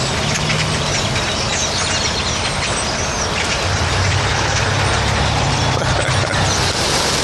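A large flock of black birds calling, with many short high chirps overlapping over a low steady engine hum from the parking lot. A rushing sound swells near the end.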